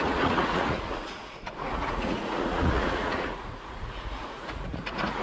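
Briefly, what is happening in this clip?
Skis hissing and scraping over snow in a steady run of turns.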